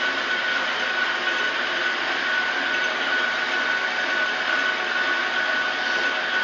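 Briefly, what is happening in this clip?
Metal lathe running steadily with a high, even whine, while a strip of emery cloth is held against the spinning steel part to polish it.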